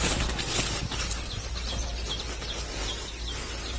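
Outdoor ambience with wind buffeting the phone's microphone as a steady low rumble and hiss, and a run of faint short high chirps, several a second, through the middle.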